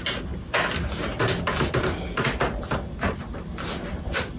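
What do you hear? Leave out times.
A cat's paws and claws tapping and scratching at a microwave oven's casing and door edge while trying to pry it open.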